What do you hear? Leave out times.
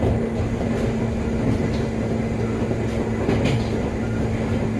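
Joshin Line electric train running along the track, heard on board.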